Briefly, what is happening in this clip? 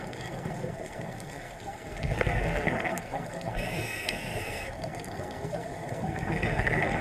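Scuba diver breathing through a regulator underwater.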